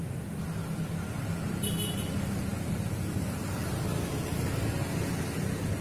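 Steady low rumble of road traffic, with one brief high-pitched chirp about two seconds in.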